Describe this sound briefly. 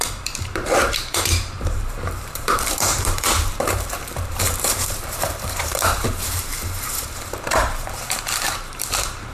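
Rigid plastic card holders clacking as they are set down and handled.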